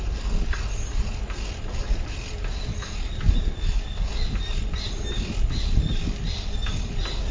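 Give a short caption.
Shared bicycle riding along a paved path: wind rumbling on the microphone, with the bike's scattered rattles and clicks.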